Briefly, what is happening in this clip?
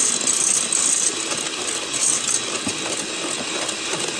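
Electric hand mixer running steadily, its wire whisk beating egg whites with cream of tartar into a white foam in a stainless steel bowl.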